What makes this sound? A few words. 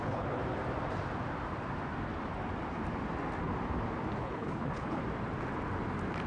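traffic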